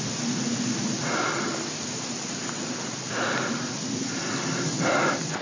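A walker breathing audibly, three breaths about two seconds apart, over a steady hiss.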